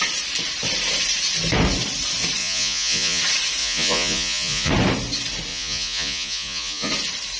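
Basmati rice sautéing in butter and oil in a metal pan, stirred and scraped with a wooden spoon: a steady sizzle with two sharper knocks, about one and a half seconds in and again about four and a half seconds in.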